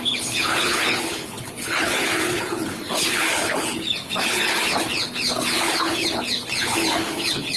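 Chickens clucking in short calls, with a run of quick, high, falling chirps through the second half.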